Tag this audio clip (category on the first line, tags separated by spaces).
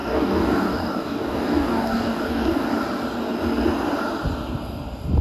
Soundscapes > Urban
vehicle traffic tram